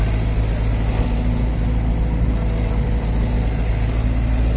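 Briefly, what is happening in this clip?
Hitachi crawler excavator's diesel engine running steadily while the machine digs and loads soil.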